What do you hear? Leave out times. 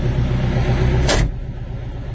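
Tractor engine running steadily at close range while its front loader works.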